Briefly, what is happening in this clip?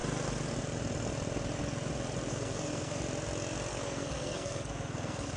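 Small motorcycle engine running at a steady speed while riding, with road and wind noise over it.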